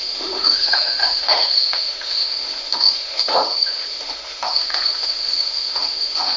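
A tempering of black pepper, cumin, cashews, ginger, green chillies and curry leaves sizzling steadily in hot oil in a steel kadai. A steel spatula scrapes and knocks against the pan at irregular moments as it is stirred.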